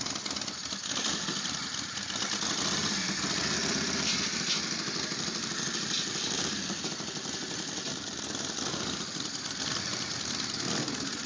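Harley-Davidson Shovelhead V-twin motorcycle engine running at idle, its revs rising and falling briefly about four seconds in and again near the end.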